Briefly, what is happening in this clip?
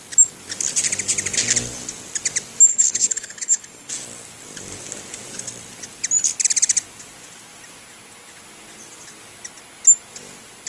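Ruby-throated hummingbirds chattering in about five short bursts of rapid, high chips, with scattered single chips between: the squabbling chatter of rivals chasing each other at a crowded feeder.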